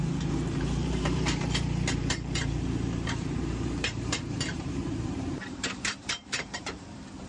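A knife blade tapping and scraping against the inside of a steel cake tray while slabs of cake are cut: a run of short, sharp metallic clicks, loudest in a quick cluster about five and a half seconds in. Under it is a steady low hum that drops away about two-thirds of the way through.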